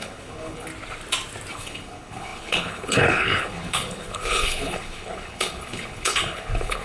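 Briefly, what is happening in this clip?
Close-up eating sounds: a person chewing, broken by scattered small clicks and taps as food and dishes are handled.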